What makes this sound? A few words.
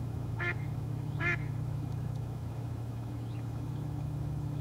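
waterbird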